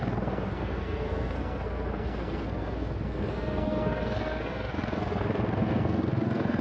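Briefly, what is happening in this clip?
Eurocopter EC120B Colibri light helicopter with a single turboshaft engine, flying aerobatic manoeuvres. Its main rotor gives a steady low beat and the engine a higher whine, with tones shifting in pitch as it turns and dives.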